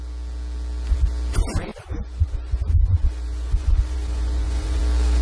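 Electrical mains hum with a ladder of buzzing overtones, growing steadily louder, with a few low thumps and a brief click about a second in.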